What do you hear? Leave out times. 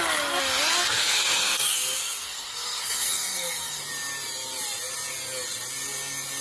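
Electric hand planer shaving a wooden block.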